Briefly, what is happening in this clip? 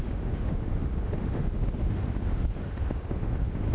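Steady wind buffeting the microphone of an engineless billy kart coasting downhill, mixed with the rumble of its small tyres on tarmac.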